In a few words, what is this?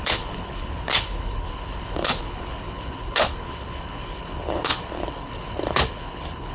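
card holder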